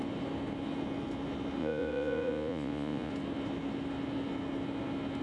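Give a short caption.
Airliner cabin noise during the climb just after takeoff: a steady roar of engines and rushing air with a constant hum underneath.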